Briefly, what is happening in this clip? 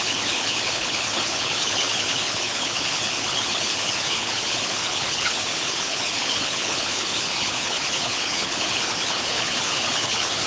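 Plasser & Theurer PM 1000 URM track formation rehabilitation machine working, its conveyors and machinery giving a steady, even din that is mostly high-pitched, with no breaks.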